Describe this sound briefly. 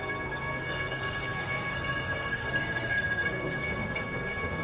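Diesel freight locomotive's air horn held in one long, steady blast, over a low rumble from the locomotives.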